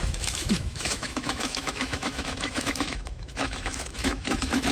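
Fresh green leaves rustling and crackling with many small snaps as a red ant leaf nest is pulled off the branches and crumpled down into a plastic bucket.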